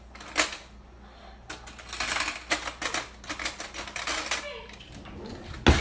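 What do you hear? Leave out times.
Kitchen clatter of utensils and cookware: a sharp click.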